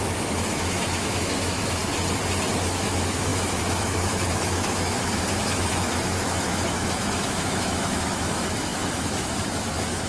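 SANT combine harvester running while it cuts standing wheat. A steady engine drone with a strong low hum lies under a broad rushing noise from the header and threshing works.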